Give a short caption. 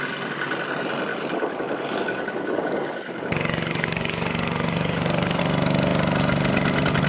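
Single-cylinder diesel engine of a two-wheel walking tractor running steadily under load as it pulls a loaded trailer through mud.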